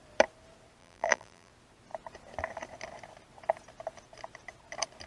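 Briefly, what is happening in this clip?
Paper templates and tape being handled around a glass wine bottle: intermittent crinkling and rustling, broken by several sharp clicks and taps.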